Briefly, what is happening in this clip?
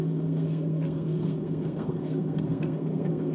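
Jet airliner cabin noise while taxiing after landing: the engines running at idle give a steady drone with a low, even hum, heard from inside the cabin.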